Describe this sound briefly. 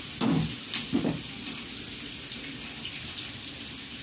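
Pieces of marinated mutton handled in a steel pot and set down on a wire rack.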